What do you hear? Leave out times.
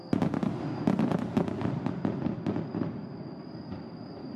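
Aerial fireworks shells bursting in a display.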